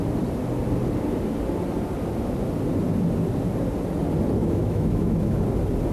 St Leonard's Church, Woodcote - Meditation in St Leonard's Church
A 20 minute mindfulness meditation following the breath. Recorded employing a matched pair of Sennheiser 8020s either side of a Jecklin Disk and a Sound Devices 788T.